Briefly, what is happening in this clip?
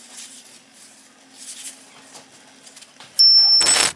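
Gloved hands handling a rubber mallet's head and steel handle: soft rubs and small clicks.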